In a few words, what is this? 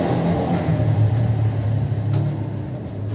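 vehicle engine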